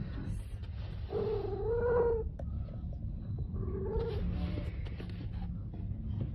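A kitten meowing twice: a longer, louder meow about one and a half seconds in, then a shorter, fainter one about four seconds in.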